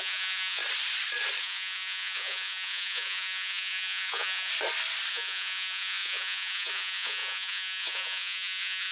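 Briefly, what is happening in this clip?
Frog meat sizzling as it fries in a metal wok, with a wooden spatula scraping and knocking against the pan as it is stirred.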